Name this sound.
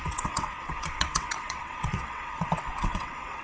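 clicks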